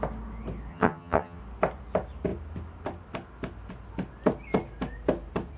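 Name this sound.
sand rammer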